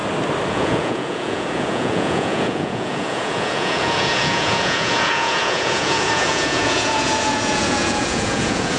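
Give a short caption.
Boeing 777-200LR's twin GE90 turbofans at takeoff thrust: a steady, loud jet roar as it accelerates down the wet runway and lifts off. Past the two-thirds mark, whining fan tones come through and fall slowly in pitch as the jet climbs past overhead.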